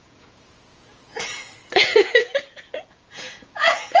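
A woman laughing helplessly: after about a second of near quiet, several short bursts of high-pitched laughter break out in fits.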